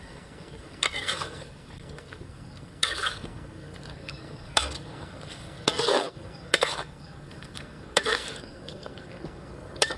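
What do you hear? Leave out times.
Metal spatula scraping and knocking against a steel wok at irregular intervals as pig tails are stirred in a sizzling sauce.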